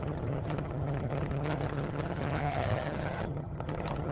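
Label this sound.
ATV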